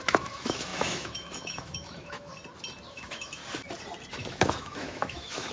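Farmyard ambience: short high chirping calls scattered throughout, with sharp clicks and knocks, the loudest just after the start and again about two-thirds of the way through.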